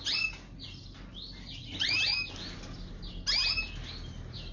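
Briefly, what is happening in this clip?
Canaries in a flight cage calling.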